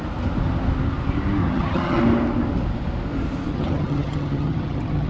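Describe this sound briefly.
Melbourne Z-class tram running along the street: a steady low rumble of wheels on rails and the car body, with street noise.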